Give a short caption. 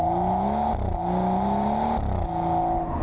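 BMW 640i (F12) turbocharged straight-six through an M Performance exhaust, accelerating hard with its pitch climbing and dropping back at each upshift.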